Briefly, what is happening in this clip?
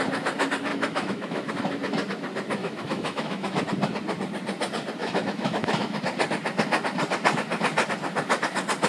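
Steam-hauled passenger train running, heard from an open carriage window: a steady rumble of the coaches' wheels on the track with a fast, continuous clatter.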